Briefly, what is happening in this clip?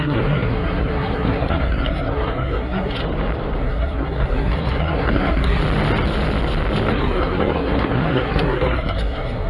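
An Opel's engine under load, heard from inside the cabin while it drives through deep snow, with a steady rush of tyres and snow underneath.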